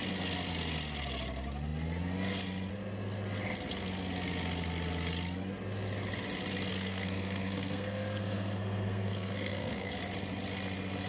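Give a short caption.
Vermeer 502 stump grinder running hard, its cutter wheel grinding into a tree stump. The engine's pitch sags and recovers several times as the cutter wheel takes load, over a steady hiss of chipping wood.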